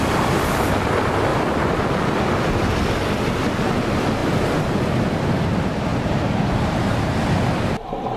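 Steady, loud rush of ocean surf and wind for about eight seconds. It cuts off abruptly, and whale calls follow: low moans gliding downward in pitch.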